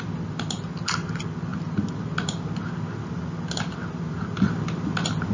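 A few faint, scattered clicks on a computer, the clearest about half a second in, as repeated attempts to advance a presentation slide fail to move it on. A low steady hum runs underneath.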